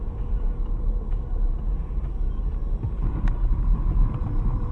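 Steady low rumble of a car on the move, as a dashcam picks it up: road and engine noise, with a few faint ticks.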